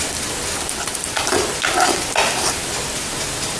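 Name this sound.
whisk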